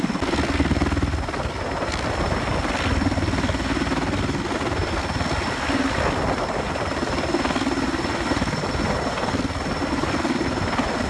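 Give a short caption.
Sikorsky S-64 Skycrane twin-turbine heavy-lift helicopter hovering with an underslung load, its rotors and engines running loud and steady, with a thin high whine held over the rotor noise.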